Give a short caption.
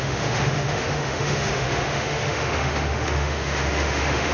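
Model freight train wagons rolling along the layout's track.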